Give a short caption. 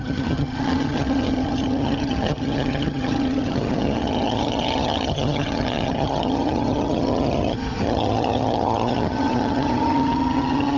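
Kawasaki ZX-10R's inline-four engine heard from the rider's seat.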